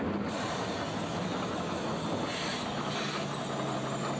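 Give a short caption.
Opicina tramcar running along its track: a steady rumble of wheels on rails and the car's running gear.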